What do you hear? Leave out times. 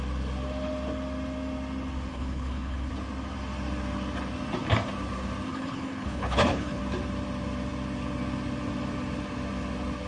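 Komatsu PC130 crawler excavator working in mud: its diesel engine runs steadily, its pitch shifting now and then as the arm and bucket move. A few sharp knocks come from the bucket.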